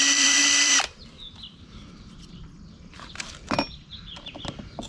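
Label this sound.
cordless drill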